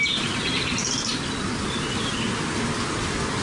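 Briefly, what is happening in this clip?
Small songbirds chirping in quick, evenly spaced series several times, over a faint steady outdoor hiss.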